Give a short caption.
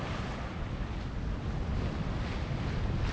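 Wind buffeting the microphone over the rush and splash of water along the hull of a Westsail 32 sailing close-hauled under full sail.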